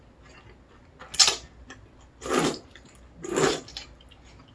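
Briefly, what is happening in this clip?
A person eating thick udon noodles close to the microphone.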